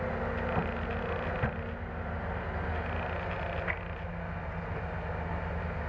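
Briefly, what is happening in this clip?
Heavy diesel engine and hydraulics of a Cat hydraulic excavator running steadily under load as it digs coal and swings the bucket over a dump truck.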